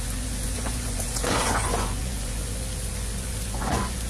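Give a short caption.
Excavator's diesel engine running steadily under a constant hiss.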